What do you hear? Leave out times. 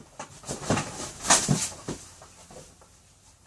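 A dog and a rooster scuffling on a leather couch.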